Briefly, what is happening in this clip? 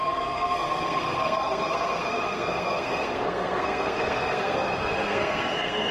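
WMATA Metrorail train of Rohr 1000-series and Breda 3000-series cars pulling out of the station.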